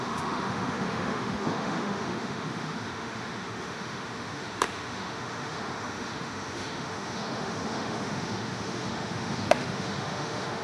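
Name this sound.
baseball bat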